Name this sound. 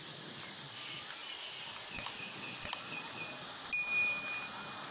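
chime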